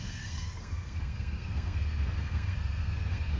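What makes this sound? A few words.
toy car motor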